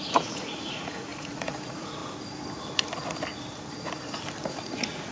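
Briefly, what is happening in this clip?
Two cats chewing food from plastic tubs: irregular small clicks and crunches of eating.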